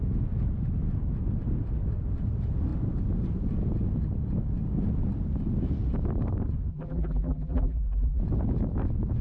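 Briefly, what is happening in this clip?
Loud, steady wind buffeting the microphone of a camera riding on a speed e-bike at speed, mixed with a continuous deep rumble of the tyres over the road surface.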